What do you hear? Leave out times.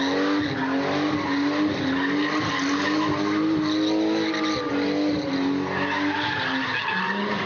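Drift car's engine held high in the revs, its pitch wavering up and down with the throttle, over a steady tyre squeal as the car slides.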